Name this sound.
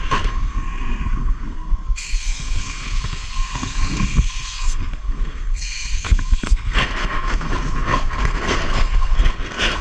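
spray can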